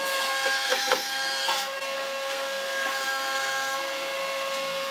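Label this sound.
power tool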